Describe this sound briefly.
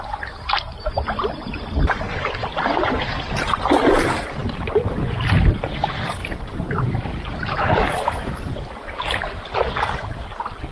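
Double-bladed kayak paddles dipping and splashing irregularly in moving river water, with wind rumbling on the microphone.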